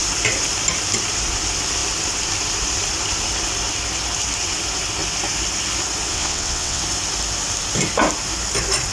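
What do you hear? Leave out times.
Cheese-filled börek pastries frying in hot vegetable oil in a pan.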